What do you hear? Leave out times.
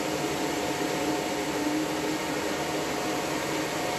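Cooling fans of running Antminer crypto-mining machines: a loud, steady whir with a couple of steady humming tones in it.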